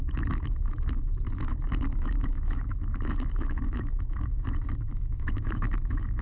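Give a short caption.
Cabin noise of a Chevrolet Colorado ZR2 pickup driving on a gravel dirt road: a steady low rumble of tyres and engine with constant rattling and clicking from the rough surface.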